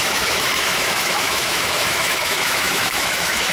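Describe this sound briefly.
Shallow rocky stream running and trickling over stones.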